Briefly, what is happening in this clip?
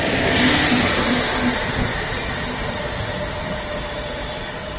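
Trenord TSR double-deck electric multiple unit pulling out and drawing away: a faint motor whine falling a little in pitch and wheel-on-rail rolling noise, both fading steadily.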